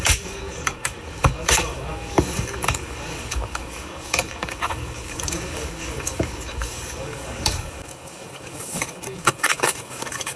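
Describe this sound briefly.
Irregular clicks and snaps of a thin metal pry tool working along the seam of an HP Omen gaming laptop's plastic bottom cover, unlatching the cover's clips.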